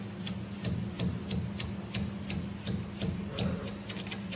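A run of light, sharp clicks, about three a second, coming faster near the end, over a low steady hum.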